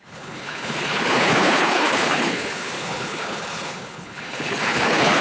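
Small waves washing up onto a sandy beach, the surf swelling twice a few seconds apart.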